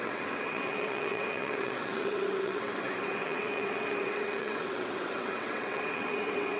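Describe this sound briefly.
Workhorse upright vacuum cleaner running steadily as it is worked over low-pile commercial loop carpet. It gives an even whoosh with a steady motor whine that wavers slightly in pitch now and then.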